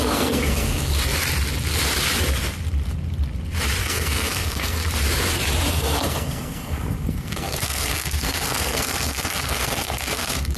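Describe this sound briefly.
Packaging crinkling as it is handled, in three long stretches with short pauses between.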